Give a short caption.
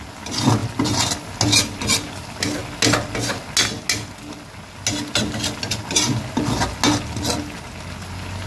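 Metal spoon stirring squash and malunggay leaves in coconut milk in a metal pan, clinking and scraping against the pan at irregular intervals.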